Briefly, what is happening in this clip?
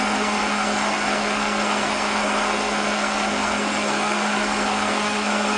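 Electric meat grinder running steadily with a constant hum, driving sausage meat through its stuffing tube into natural casing.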